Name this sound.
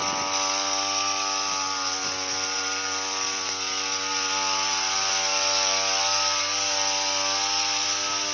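sprayer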